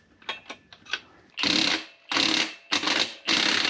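A few light metal clicks, then a ratchet wrench ratcheting in four strokes of about half a second each, worked on a fastener at the motorcycle's rear axle.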